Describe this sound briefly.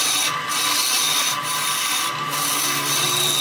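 Electric wood lathe running with a steady whine while a hand-held turning tool cuts into a spinning segmented wooden vase, shearing off shavings.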